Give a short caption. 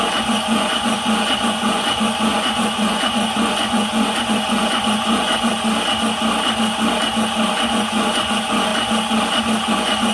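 High-pressure air compressor running steadily under load with an even, pulsing drone as it fills a PCP air rifle's 180cc air cylinder toward 200 bar.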